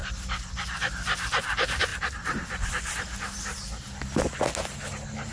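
Rottweiler puppy panting quickly and rhythmically, about four or five breaths a second, as it runs. A couple of sharp knocks about three-quarters of the way through are the loudest sounds.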